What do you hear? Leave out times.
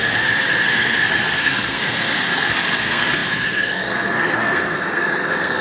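A turbo torch fed from a 20-pound tank, scorching the surface of a carved wooden bear.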